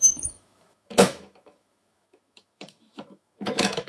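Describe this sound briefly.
A phone being set into and clamped on an aluminium back-glass separator fixture.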